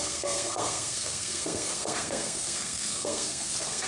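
Wooden spatula stirring green peas, onions and curry leaves as they sizzle in oil in a frying pan, knocking against the pan about six times with a short ring after each knock.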